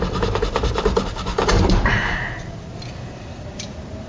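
Needle-nose pliers working at the cotter key and clip that hold a golf cart's brake cable to the rear brake lever. A quick run of small metal clicks and scrapes lasts about two seconds, with one sharper click near the middle. A single faint tick follows later.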